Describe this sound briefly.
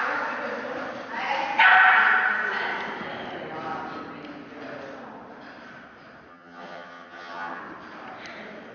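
Small dog barking in short bursts while running an agility course, mixed with a handler calling out commands.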